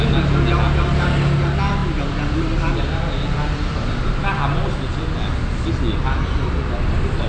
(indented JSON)
{
  "title": "集福宮, Hsinchu City - In the square of the temple",
  "date": "2017-09-27 15:03:00",
  "description": "In the square of the temple, traffic sound, bird sound, Binaural recordings, Sony PCM D100+ Soundman OKM II",
  "latitude": "24.78",
  "longitude": "121.02",
  "altitude": "104",
  "timezone": "Asia/Taipei"
}